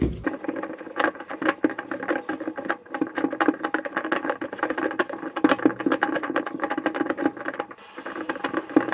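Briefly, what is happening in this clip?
Dough being kneaded by hand in a stainless steel bowl, played fast-forward: a quick, dense patter of squishing and knocking against the bowl, with the metal ringing.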